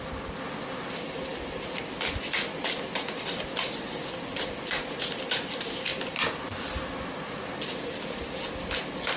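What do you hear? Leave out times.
A deck of tarot cards being shuffled by hand and cards laid down on a tabletop: a long, uneven run of soft card clicks and flicks.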